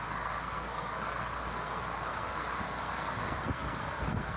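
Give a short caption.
John Deere 4440's turbocharged six-cylinder diesel engine running steadily.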